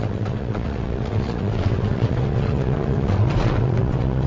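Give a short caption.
Motorhome driving along a country road, heard from inside the cab.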